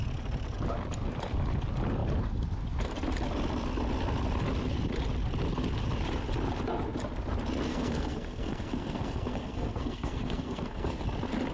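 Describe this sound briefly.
Mountain bike ridden down a dirt forest singletrack: a continuous rush and rumble from the tyres on the trail, with many small rattles and knocks from the bike.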